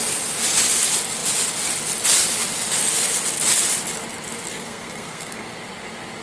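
Thin plastic shopping bag rustling and crinkling as it is handled, with a few sharper crackles, stopping about four seconds in.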